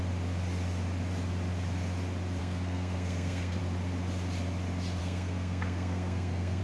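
Steady low mechanical hum, unchanging throughout, with a few faint ticks.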